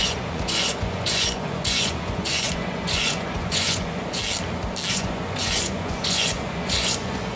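Hand ratchet wrench clicking as a bolt is run down on a Kawasaki jet ski engine: about a dozen short ratcheting strokes in a steady rhythm, roughly three every two seconds.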